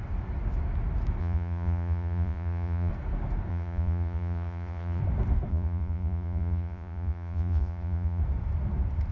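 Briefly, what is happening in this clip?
Steady low rumble of a car cruising at highway speed, heard from inside the cabin: tyre and road noise with the engine underneath.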